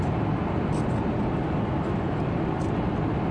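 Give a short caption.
Steady low drone of an airliner cabin in flight, engine and airflow noise.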